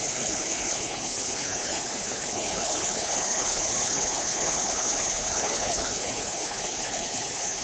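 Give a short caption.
Jet engine and air noise heard from inside the cockpit of a Blue Angels F/A-18 Hornet in flight, its twin General Electric F404 turbofans running: a steady, loud rushing noise with a high whine that shifts in pitch now and then.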